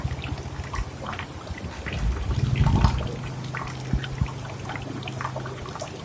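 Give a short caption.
Small rocky stream running over low cascades: a faint, even rush of water with many small splashes and drips. Low rumbles come and go.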